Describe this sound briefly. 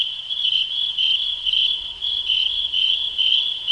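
Insect chirping in a steady rhythm.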